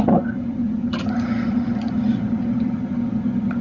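A small handheld flashlight being handled and switched: a knock just after the start, then a sharp click about a second in and a few faint ticks, over a steady low hum.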